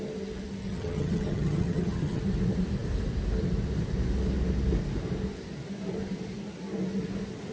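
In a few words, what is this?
ride vehicle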